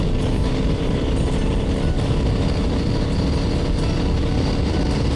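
Royal Enfield Continental GT 650's parallel-twin engine running steadily at road speed, under a heavy rush of wind noise on the microphone.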